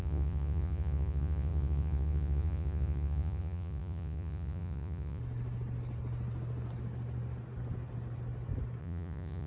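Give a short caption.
1992 Casablanca Stealth ceiling fan running on its top speed, six: a steady low motor hum with the whoosh of the blades.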